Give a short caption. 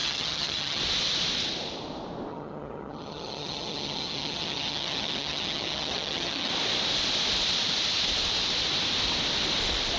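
Loud, steady rushing of class 4 whitewater rapids.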